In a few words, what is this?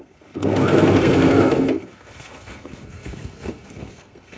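sewing machine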